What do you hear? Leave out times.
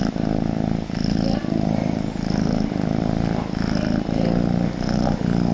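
Four-month-old British Shorthair kitten purring steadily.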